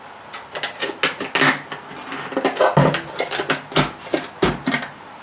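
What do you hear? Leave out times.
Metal spoon clinking, tapping and scraping against a plastic measuring cup and a glass mixing bowl while scooping.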